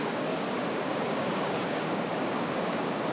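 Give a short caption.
Steady rush of flowing river water along a rocky shore.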